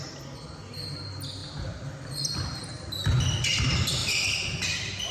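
Basketball bouncing on a hardwood gym floor, the heaviest thumps a little past halfway, with short sneaker squeaks.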